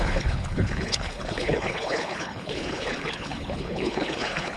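Steady rush of a swollen, fast-flowing creek, with a low rumble in the first second and a single sharp click about a second in.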